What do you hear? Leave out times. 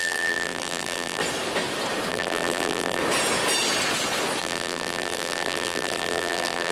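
Freight cars rolling past on a curve.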